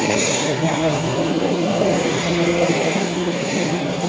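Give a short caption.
Business jet's engines running as it lands and rolls out on the runway: a steady, loud jet noise.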